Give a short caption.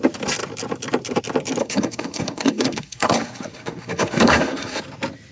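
A thin interior wall panel being worked loose and pulled out of a camper's storage compartment.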